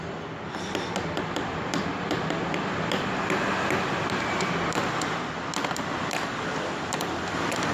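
Sharp, irregular clicks and knocks, about two a second, over a steady background hum.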